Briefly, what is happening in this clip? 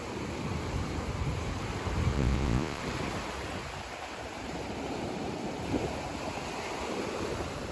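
Small waves breaking and washing up over a sandy beach, the surf swelling and easing as each wave comes in and draws back.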